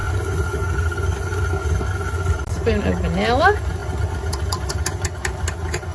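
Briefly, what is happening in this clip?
KitchenAid stand mixer running steadily, its paddle beating softened butter and brown sugar in a steel bowl.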